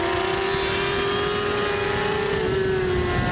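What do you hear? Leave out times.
Open-class superbike engine at racing speed, recorded on board, with wind rushing over the bike.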